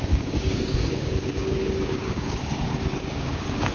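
Honda Ridgeline's 3.5-litre V6 idling, a steady low hum, with a short click near the end.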